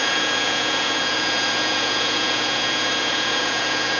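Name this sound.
table saw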